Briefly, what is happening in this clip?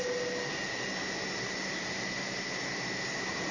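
New York City Subway train standing at the platform with a steady high whine and hum.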